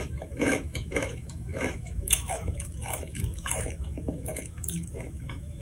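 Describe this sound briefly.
A person chewing a crunchy snack.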